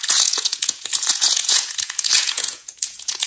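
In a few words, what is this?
plastic packaging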